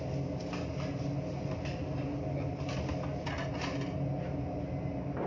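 A steady mechanical hum at several fixed pitches, with a few light clicks and rustles as chocolate shards are handled on a metal baking tray.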